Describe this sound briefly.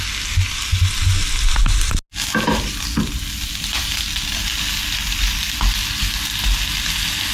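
Frozen sliced doner kebab meat sizzling steadily in a hot non-stick frying pan.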